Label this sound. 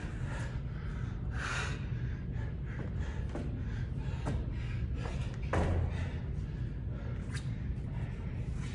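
thump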